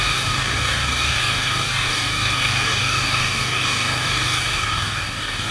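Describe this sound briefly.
A vehicle engine running at low speed.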